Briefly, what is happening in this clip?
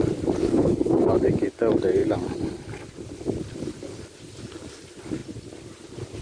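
Wind buffeting a phone microphone outdoors, gusty and uneven.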